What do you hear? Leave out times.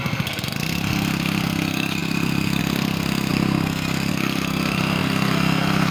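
Robin gasoline engine of a hydraulic pump unit being started.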